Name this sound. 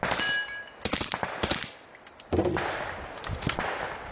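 submachine gun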